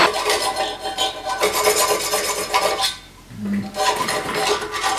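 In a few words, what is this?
file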